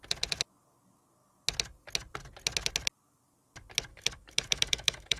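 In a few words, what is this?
keyboard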